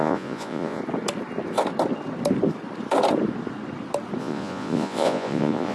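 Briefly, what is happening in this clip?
Dry elm firewood rounds being tossed into a pickup truck bed: several sharp wooden knocks, spaced irregularly.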